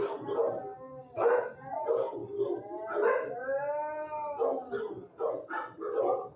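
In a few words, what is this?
dog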